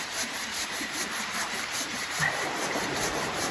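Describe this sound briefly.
A steel blade scraping and cutting along a split piece of firewood in repeated rubbing strokes.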